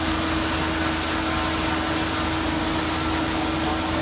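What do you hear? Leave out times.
Truck-mounted sewer vacuum and high-pressure water jetting unit running, a loud constant engine and blower drone with a steady hum.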